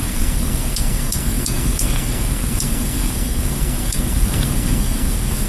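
About seven faint, irregular computer-mouse clicks, mostly in the first three seconds, over a low steady hum.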